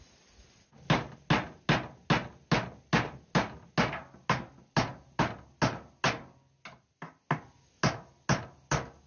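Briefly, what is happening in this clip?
Hammer driving nails to fix a rusty corrugated metal sheet onto a wooden box.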